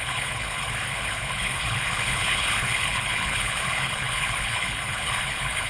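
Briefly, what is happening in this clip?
Wind rushing over the onboard camera microphone of a radio-controlled foam plane in gusty flight, over the hum of its electric motor and propeller. The rush swells and dips throughout.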